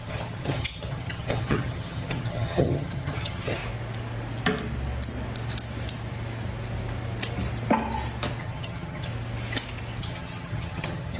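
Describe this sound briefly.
Chopsticks clicking and scraping against a plate of braised fish and rice, with chewing in between, over a steady low hum.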